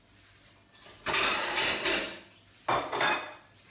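A knife and green apples knocking and scraping against a plate. A cluster of three sharp clatters comes a little over a second in, and a shorter one near three seconds.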